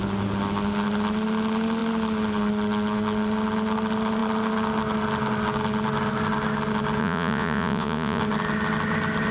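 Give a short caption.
Electric motors and propellers of a multirotor drone humming steadily in flight, heard from its onboard camera with a rush of air noise.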